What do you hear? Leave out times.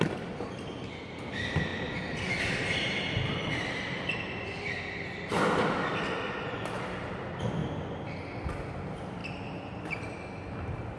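Badminton rally on a wooden indoor court: sharp racket strikes on the shuttlecock.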